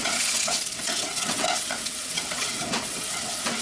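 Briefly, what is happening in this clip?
Potato chunks frying with a steady sizzle in a non-stick pot, while chopsticks and a wooden spatula scrape and tap against the pan as they are turned.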